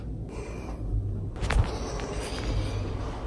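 A few short, sharp clicks over a low steady hum: one right at the start, one about one and a half seconds in and two close together near the end.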